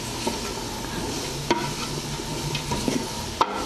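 Sliced onions, green peppers and celery sizzling in a large aluminium pot while a spatula stirs and scrapes through them. There are a couple of sharp knocks against the pot, one in the middle and one near the end.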